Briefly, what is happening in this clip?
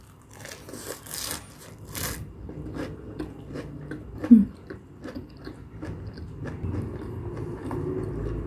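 Close-up eating sounds.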